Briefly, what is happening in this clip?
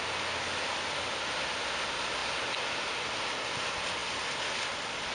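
Ocean surf.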